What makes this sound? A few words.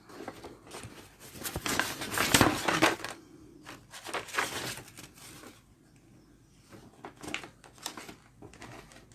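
handling noise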